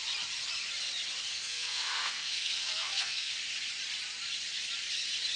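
Steady, dense high-pitched insect chorus, with a few faint bird calls about halfway through.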